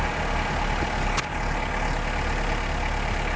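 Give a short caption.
Car engine idling steadily as it warms up, heard from inside the cabin.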